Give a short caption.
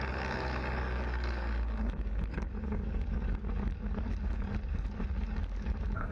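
Quicksilver Sport 2S ultralight's engine running steadily in flight.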